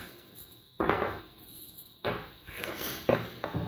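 A few short knocks and scrapes of rolls of washi tape being handled and picked up on a wooden tabletop beside a glass jar, roughly one a second with a quicker cluster near the end.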